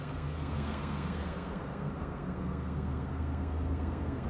SBG, Puigneró, antigua fábrica - Almacén Fundició Benito
Ambiente de trabajo en uno de los espacios de la antigua fábrica Puigneró que han sido reocupados por la Fundició Benito. Es Agosto y apenas hay una veintena de los alrededor de sesenta trabajadores habituales.